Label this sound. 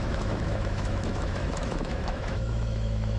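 pickup truck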